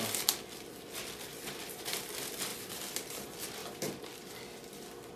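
Thin plastic seafood bib crinkling and crackling as it is pulled apart at the neck and handled, settling down near the end.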